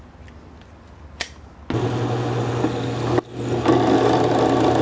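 Drill press starts about one and a half seconds in and runs steadily, drilling a small set-screw hole into an oak block, with one brief break partway through. Before it, quiet handling and a single click.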